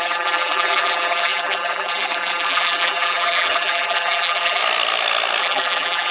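Farmtrac 6055 tractor's diesel engine working hard while pulling a heavily loaded trolley: a steady, loud mechanical running sound.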